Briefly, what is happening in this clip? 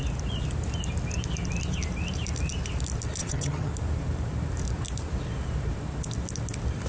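Mexican prehensile-tailed porcupine chewing chunks of fruit and vegetables, with many crisp, irregular crunching clicks.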